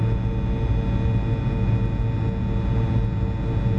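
Steady drone of an airliner in flight, heard inside the passenger cabin: engine and airflow noise with a strong low rumble and several steady tones running through it.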